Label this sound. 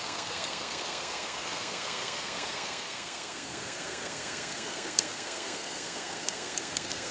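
stream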